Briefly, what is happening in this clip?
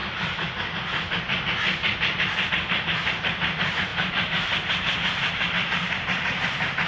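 Exhaust beats of Victorian Railways J-class steam locomotives, J541 leading, working hard as the train approaches.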